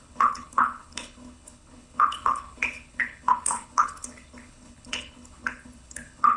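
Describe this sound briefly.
Water dripping into a bathtub.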